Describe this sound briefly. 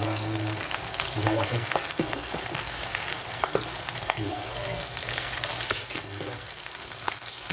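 Chicken wings deep-frying in hot oil in a stainless steel pot: a steady, dense sizzling and crackling as raw pieces are lowered into the oil, with a few sharp clicks scattered through it.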